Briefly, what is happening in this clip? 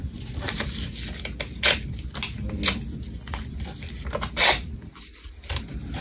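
A magazine page being torn by hand into small pieces: a run of short, sharp rips at irregular intervals.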